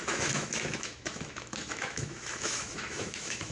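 Handling noise: a laminated shopping bag and its cardboard box rustling and knocking as the glued-on bag is worked loose, with many small clicks and scrapes.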